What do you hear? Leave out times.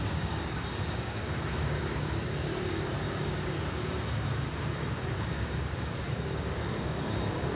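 City road traffic passing on wet pavement.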